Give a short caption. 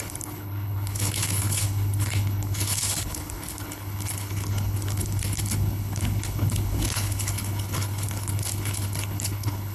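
Clear plastic bags crinkling and rustling as they are handled, in irregular bursts over a steady low hum.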